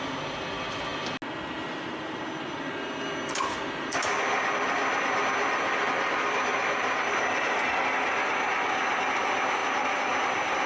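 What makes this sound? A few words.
CNC lathe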